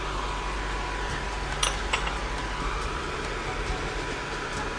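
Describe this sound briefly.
Steady hum and hiss of an electric cooktop heating a pan of kimchi fried rice.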